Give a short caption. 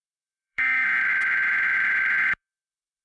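Emergency Alert System alert opening: three short bursts of harsh, screeching SAME header data, the first already under way.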